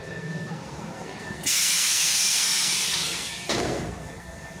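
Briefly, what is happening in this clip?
High-frequency embossing and welding press with pneumatic air cylinders.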